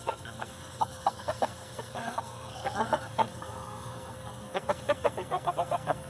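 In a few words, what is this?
chicken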